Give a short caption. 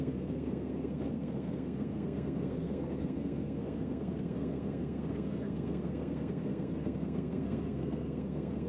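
Steady cabin drone of an Airbus A319 in cruise: an even, mostly low-pitched rush of airflow and jet engines heard from a seat inside the cabin.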